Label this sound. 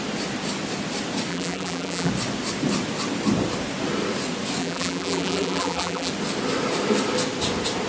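safety razor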